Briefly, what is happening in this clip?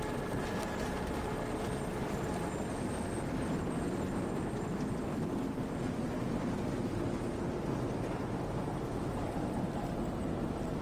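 Grimme SE 150-60 trailed potato harvester at work behind a Fendt 724 Vario tractor: a steady, loud mechanical running noise of the harvester's sieve webs and conveyors, with soil pouring off, over the tractor's engine, with a constant high whine held throughout.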